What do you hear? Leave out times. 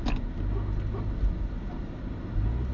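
Pickup truck driving slowly over a rocky dirt trail, heard from on the vehicle.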